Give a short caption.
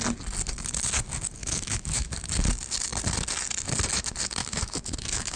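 Hook-and-loop (Velcro) straps ripped apart right against a microphone: loud, scratchy, crackling tearing in quick strokes.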